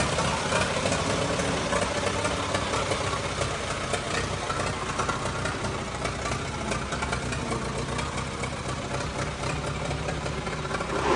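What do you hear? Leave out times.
Allis-Chalmers tractor engine idling steadily.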